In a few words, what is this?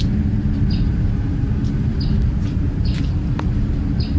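bird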